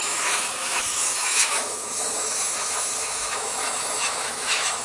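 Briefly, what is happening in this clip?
Airbrush spraying blue colour, a high hiss of air.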